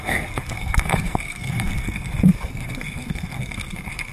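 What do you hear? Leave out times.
Muffled underwater sound through a GoPro Hero II's waterproof housing: a low rumble of moving water with scattered sharp clicks and knocks.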